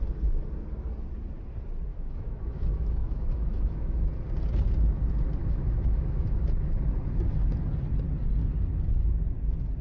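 Steady low rumble of a car driving along a road, picked up by a dashcam microphone inside the cabin, with a few faint ticks near the end.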